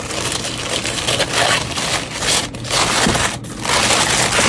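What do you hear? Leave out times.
Thin tissue paper crinkling and rustling in uneven bursts as hands unfold it to unwrap a planner.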